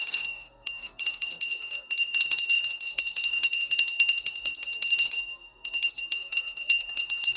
Sound effects > Objects / House appliances
BELLHand-Blue Snowball Microphone, CU Altar, Ringing Nicholas Judy TDC
An altar bell ringing.
lutheranism, saints-bell, sacryn, sance-bell, sanctus, ring, Blue-brand, roman-rite, altar, anglican, catholic-church, anglicanism, lutheran, Blue-Snowball, roman, bell, mass, sacring